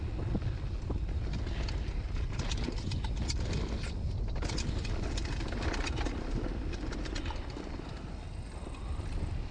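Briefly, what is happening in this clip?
Downhill mountain bike running fast over a dirt and gravel trail, heard from a camera on the rider. Wind buffets the microphone, and the tyres crunch and the bike rattles over the rough ground, with a few brief lulls.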